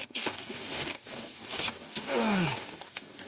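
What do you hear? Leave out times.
Irregular plastic crinkling and scuffing of someone crawling over dirt beside plastic bags of drainage rock and plastic sheeting.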